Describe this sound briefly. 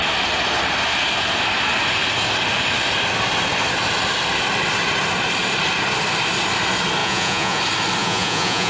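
Airbus A320-family airliner's twin jet engines running at low taxi power: a steady whine over a broad rumble, the whine drifting slowly in pitch as the aircraft rolls past.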